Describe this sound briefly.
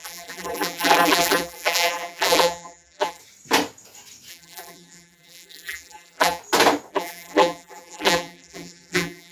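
Plastic parts of a Cadillac Escalade third brake light assembly being handled and pulled apart: a string of sharp clicks and snaps.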